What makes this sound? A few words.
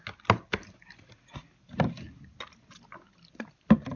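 slime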